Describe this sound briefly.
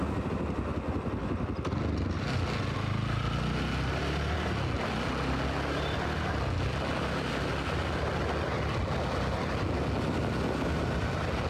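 Motorcycle engine revving hard as the bike is ridden fast, its pitch rising and falling with the throttle, under a steady rush of wind.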